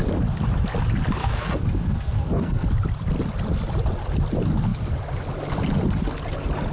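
Wind buffeting the microphone, with choppy lake water lapping and splashing against the shoreline rocks.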